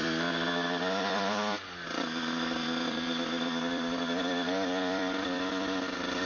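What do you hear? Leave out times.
Honda CR125 two-stroke single-cylinder motocross engine revving up and down under way, ridden gently on a burnt clutch.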